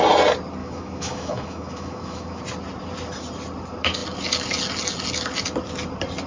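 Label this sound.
stirring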